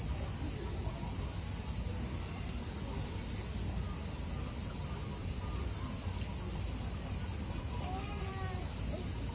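Steady, even high-pitched drone of cicadas in a summer chorus, over a low background rumble.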